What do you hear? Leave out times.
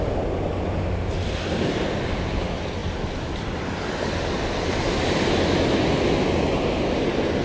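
Ocean surf breaking and washing up the beach, with wind buffeting the microphone.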